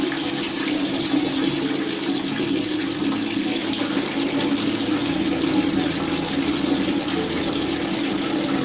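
Water pouring steadily from two wall taps, one plastic and one brass, falling onto a tiled bathroom floor, with a brief break near the end.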